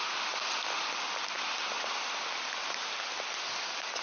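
Steady light rain falling on the water's surface: an even hiss with scattered single drop ticks.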